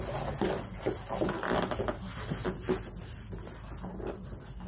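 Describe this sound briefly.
Standard poodle puppies playing.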